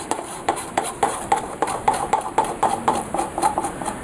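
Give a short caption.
Paper cups handled, tapped and scraped as acrylic paint is poured and scraped from one cup into another.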